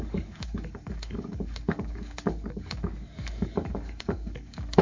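Klutch screwdriver driving a wood screw into a 2x4 by hand: irregular clicks, creaks and knocks as the handle is turned and regripped and the board shifts, with one sharp knock near the end.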